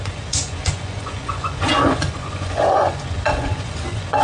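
A spatula scraping and knocking in a metal frying pan as fried instant noodles are scooped out into a bowl, in a series of short, irregular scrapes and taps.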